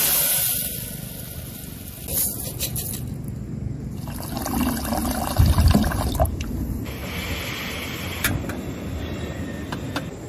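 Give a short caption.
Water pouring from a plastic jug's spout and splashing into a camping pot of rice, filling it. Later, a portable gas camp stove clicks and its burner hisses steadily.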